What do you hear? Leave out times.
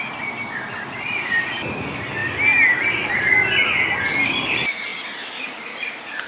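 Garden birds singing and chirping, a busy mix of short warbling calls.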